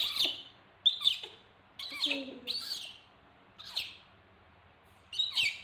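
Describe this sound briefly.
Baby macaques squealing: about a dozen short, high-pitched calls at irregular intervals, some rising and some falling in pitch.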